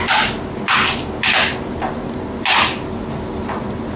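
Pliers clicking against the brass parts of a bullet-shaped lighter's top mechanism as they grip and pry it: four sharp metallic clicks, the last coming after a longer gap.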